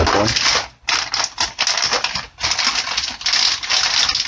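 Rapid, irregular clicking and rustling as a plastic 110 punch-down block with its wired C-clips is handled close to the microphone.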